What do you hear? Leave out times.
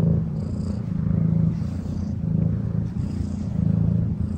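Domestic cat purring close up, a steady low purr that swells and fades with each breath.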